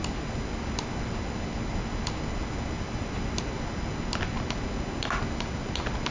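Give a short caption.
Scattered, irregular clicks of a computer mouse and keyboard.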